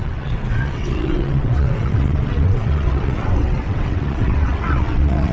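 Outdoor night-market ambience: a steady low rumble with faint scattered voices of passers-by.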